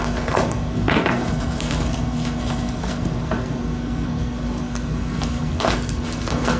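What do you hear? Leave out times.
Bubble-wrapped parcel handled on a tabletop: the plastic crinkles and crackles in short bursts, with a few knocks, over a steady low hum.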